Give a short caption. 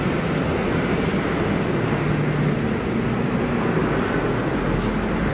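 A steady mix of road traffic noise and the drone of a formation of helicopters flying overhead.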